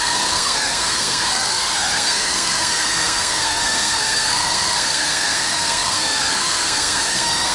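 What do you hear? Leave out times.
Tiny FPV whoop drone's small motors and propellers whining, the pitch wavering up and down continuously as the throttle changes, over a steady hiss.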